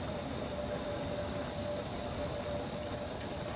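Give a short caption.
Insects trilling.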